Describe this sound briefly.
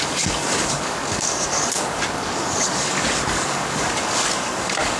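Footsteps crunching in snow and firewood pieces being handled, with scattered sharp knocks.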